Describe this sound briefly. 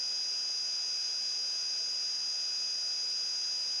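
Steady background hiss with a constant high-pitched whine, unchanging throughout; no other sound.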